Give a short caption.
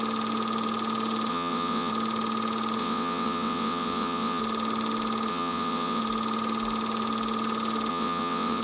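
An 8mm film projector running: a steady mechanical hum with a constant whine, unchanging throughout.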